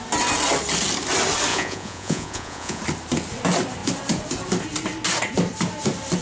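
Flat shovel scraping and chopping through damp render mix in a plastic wheelbarrow, mixing it. From about two and a half seconds in come quick repeated strokes, about four a second.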